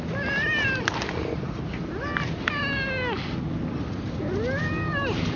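A cat meowing repeatedly: three or four separate meows, each rising and then falling in pitch, about one every second or two.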